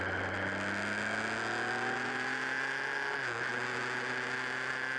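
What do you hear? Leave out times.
Motorcycle engine idling.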